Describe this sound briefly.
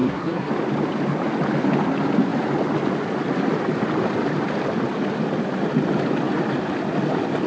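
Water rushing steadily through the concrete channel of a salmon hatchery's fish ladder.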